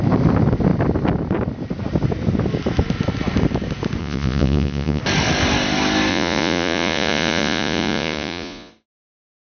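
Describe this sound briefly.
Street sound of people talking and car traffic.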